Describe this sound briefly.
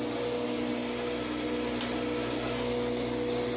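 Hammer mill running steadily while grinding maize kernels fed from its hopper: a continuous machine hum over a grinding noise.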